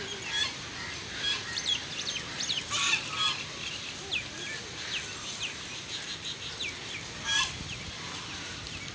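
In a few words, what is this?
goose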